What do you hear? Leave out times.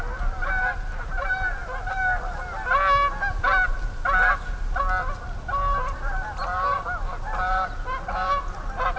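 Geese honking, many short overlapping calls, as a marsh ambience bed.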